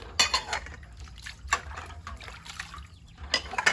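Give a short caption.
Irregular clinking and clattering of dishes and metal utensils, with some splashing water.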